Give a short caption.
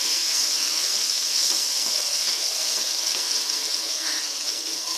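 Black pea and onion-tomato masala sizzling steadily in oil in a kadhai while a spoon stirs it.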